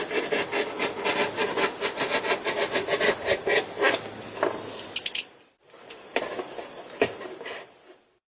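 Box cutter slicing through a corrugated cardboard box: a rapid run of short scratchy strokes, about five a second, with one louder snap about three and a half seconds in, then a steadier hissing scrape for about two seconds.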